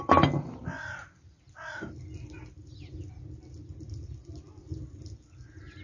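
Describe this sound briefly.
Chickens clucking and a rooster crowing.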